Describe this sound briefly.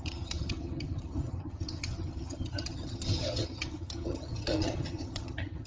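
Firewood sticks crackling and popping as they burn in a metal rocket stove: many irregular sharp ticks over a steady low rumble.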